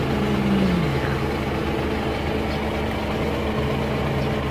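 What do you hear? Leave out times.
A motor vehicle's engine idling steadily, a low, even hum.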